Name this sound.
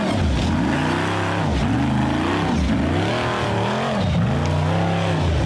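race buggy engine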